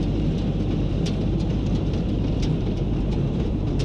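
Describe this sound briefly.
Wind rumbling on the microphone over a tractor and hay baler running steadily at a distance.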